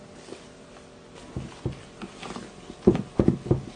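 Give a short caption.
Wire whisk beating cake batter in a stainless steel bowl.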